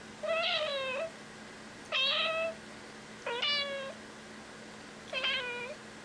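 Domestic cat meowing four times, short meows about one and a half seconds apart, each dipping slightly in pitch and then levelling off.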